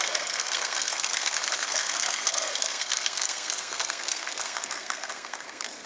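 Applause and hand clapping from a crowd, dying down toward the end.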